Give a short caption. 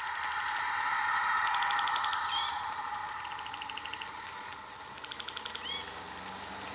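Forest roadside ambience.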